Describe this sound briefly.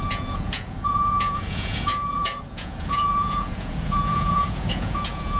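Chevrolet C7500 dump truck's 8.1-litre V8 gas engine running.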